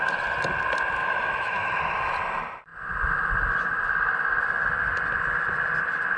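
Small electric motor and hydraulic pump of an RC scale construction model running with a steady whine, with faint ticks over it. The sound drops out for a moment about two and a half seconds in, then comes back.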